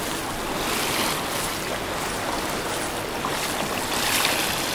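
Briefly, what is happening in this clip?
Small sea waves washing onto the shore.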